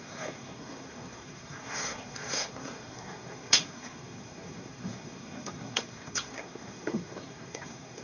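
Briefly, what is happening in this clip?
Close-up eating sounds of a woman eating rice and buffalo meat by hand.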